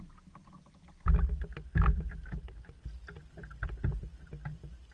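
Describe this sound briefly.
Paddle strokes from an open canoe.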